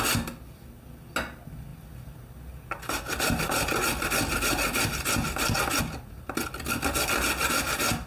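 Raw potatoes being grated by hand on a grater, in runs of quick rasping strokes with a pause of about two seconds after the first run.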